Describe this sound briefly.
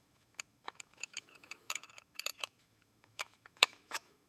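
Scattered short clicks and scrapes of a small wooden stick being worked by hand, with a metal ring on it, in clusters with quiet gaps between.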